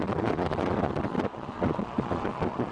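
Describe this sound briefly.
Road and wind noise of a car travelling at motorway speed, heard from inside the car.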